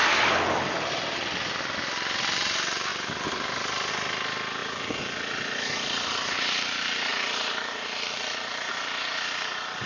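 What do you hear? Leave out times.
Engines of an auto-rickshaw and a small car running close by, a steady rattling drone. The noise swells several times as the vehicles move past and eases off in the later part.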